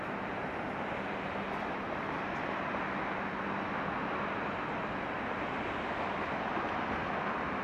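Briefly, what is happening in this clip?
Steady rushing noise of a large car carrier passing close by, with a faint low steady hum from its machinery.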